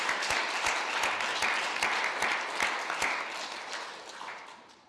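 A small audience applauding, steady at first and then dying away near the end.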